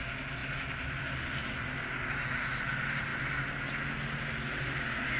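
Mo-Bo electric off-road skateboard rolling over a concrete track: a steady hiss of its tyres with a faint low hum, growing slightly louder toward the end.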